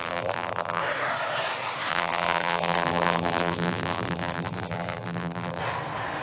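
An F-16 fighter jet taking off, its engine's loud roar building to a peak about halfway through as the jet passes, then easing slightly.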